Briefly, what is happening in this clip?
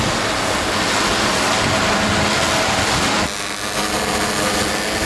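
Large multirotor drone's motors and propellers buzzing steadily overhead.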